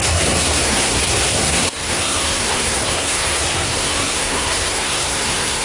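Water rushing down a shallow sloping rock cascade, a steady hiss. About two seconds in it drops out for an instant and comes back a little quieter.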